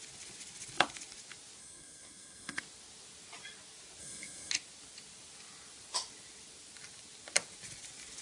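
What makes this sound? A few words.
screwdriver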